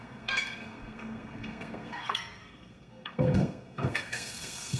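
Cutlery and serving utensils clinking and scraping against plates and dishes, in scattered knocks and clinks, with a short hiss near the end.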